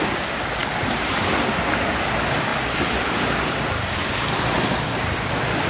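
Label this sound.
ocean waves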